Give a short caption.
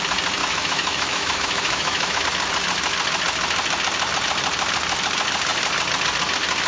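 2007 MBO T800 buckle folding machine running with sheets feeding through its fold plates: a loud, steady mechanical clatter with a fast, even rattle.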